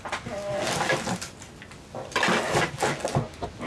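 Handling noise of small craft items on a tabletop: a short rustle or clatter about two and a half seconds in, with quieter knocks of things being set down and picked up.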